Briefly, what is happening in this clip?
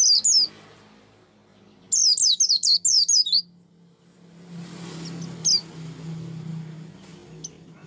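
White-eye (pleci) singing.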